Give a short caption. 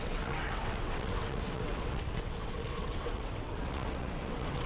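Gravel bike rolling along a dirt and gravel trail on Panaracer GravelKing SS 38 mm tyres: steady tyre noise and wind rush on the GoPro's microphone, with a faint steady hum underneath.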